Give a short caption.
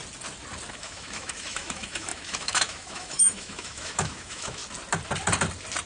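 Scattered metallic clicks and knocks of a spanner and loose bolts while a starter motor is unbolted from a Bajaj auto rickshaw's four-stroke engine.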